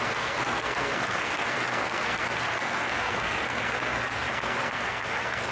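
Crowd applauding, a steady dense clapping throughout.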